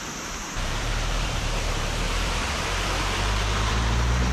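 Water running over a small sandbag weir into a shallow creek, a steady rush. A low hum comes in about a second in and rises slowly in pitch toward the end.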